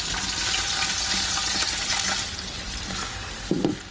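Sliced onions sizzling in hot cooking oil in an aluminium pot, a dense frying hiss that eases off after about two and a half seconds. A little before the end, a wooden spoon stirring them knocks twice against the pot.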